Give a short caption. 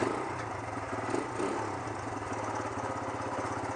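An engine running steadily with an even firing rhythm.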